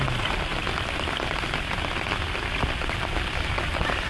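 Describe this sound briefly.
Steady rain falling on the standing water of a flooded rice field, an even hiss dotted with many separate sharp drop ticks.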